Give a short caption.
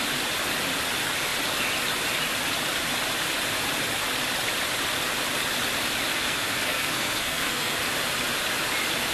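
Steady rushing of running water.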